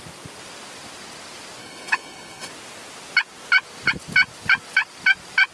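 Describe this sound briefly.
Turkey yelping.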